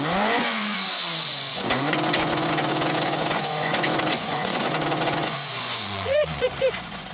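A 2-litre VW beach buggy engine is revved up and drops back, then held at a steady high speed for about four seconds, as launch control holds the revs, before it falls away. Two short, loud sounds come near the end.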